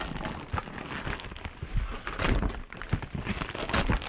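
Shoe box packaging being opened by hand: irregular crinkling, rustling and tearing of wrapping, with two louder sharp sounds about two and a half seconds in and near the end.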